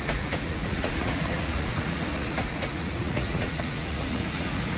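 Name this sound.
train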